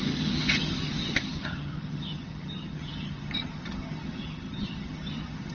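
Victor UX-Z11WMD MiniDisc deck: a low mechanical hum from its drive fades out about a second in, then a few sharp clicks as the MiniDisc is handled in the slot. The deck is failing to read the disc.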